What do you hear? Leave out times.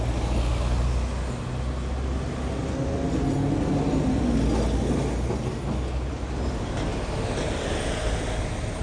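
Steady city traffic noise: a low engine and road rumble with a wash of street noise.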